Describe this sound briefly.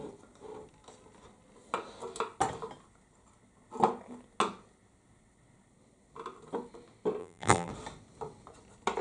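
Irregular metallic clinks and knocks as steel hand tools are handled against a bench grinder's metal motor housing and shaft, tapping at its bearings during disassembly.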